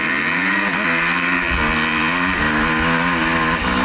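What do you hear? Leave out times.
Dirt bike engine ridden hard.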